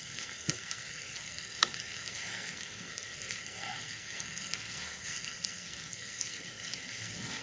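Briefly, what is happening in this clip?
Model freight train cars rolling past on the track: a faint, steady rolling hiss with a few sharp clicks.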